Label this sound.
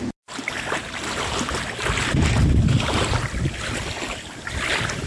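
wind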